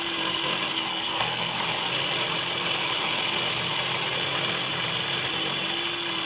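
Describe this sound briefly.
Small benchtop metal lathe running steadily, its cutting tool turning down a white plastic cylinder on a steel shaft, with a steady high motor whine.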